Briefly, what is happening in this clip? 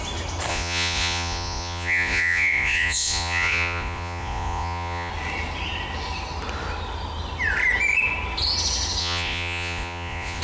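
Songbirds singing in the treetops: several short, quick, warbling phrases with sweeping notes.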